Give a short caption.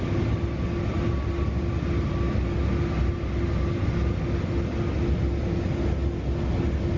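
KMT dual RoboTrim six-axis robotic trim router cell running: a steady, loud machine hum with one constant tone over a low rumble, and a fainter higher tone that wavers slightly as the robot arms move.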